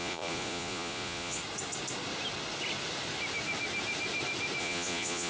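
Small birds calling over a steady outdoor hiss: a few quick groups of short, very high chirps, and a rapid, even trill lasting about a second and a half, starting about three seconds in.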